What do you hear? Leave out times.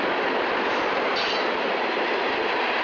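Freight train cars, covered hoppers and tank cars, rolling past close by: a steady loud noise of steel wheels running on the rails.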